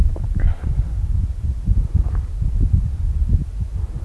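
Wind buffeting the camera microphone: an uneven, gusty low rumble.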